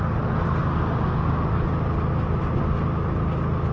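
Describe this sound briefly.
Motor scooter engine running steadily at cruising speed, under the wind and road noise of riding on a wet road.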